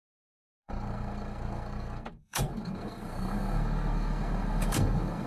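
A large engine running with a low, steady hum, starting about half a second in. It drops out for a moment just before a sharp knock, and a second sharp knock comes near the end.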